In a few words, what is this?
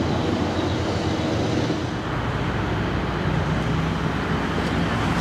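car engine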